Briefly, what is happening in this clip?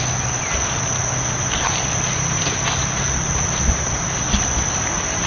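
Forest insects keep up a steady high-pitched drone.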